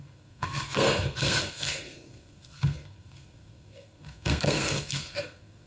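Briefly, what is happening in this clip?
Kitchen knife cutting an apple into pieces on a plastic cutting board: irregular knocks of the blade on the board with short cutting sounds between them.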